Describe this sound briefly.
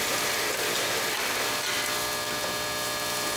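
Liquid nitrogen hissing and sputtering as it runs out of a dewar's transfer hose and boils off, with a faint tone that slowly rises.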